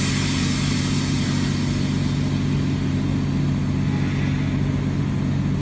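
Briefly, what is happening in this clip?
Oxygen-fed ozone generator setup running with a steady low hum, while gas bubbles up through a tall column of water.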